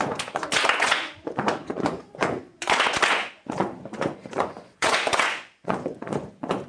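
A group of people clapping their hands together in a steady rhythm.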